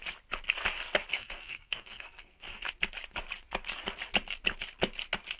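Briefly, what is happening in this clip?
Hands squeezing and kneading wet, gritty soil, with a crunching and crackling of grit.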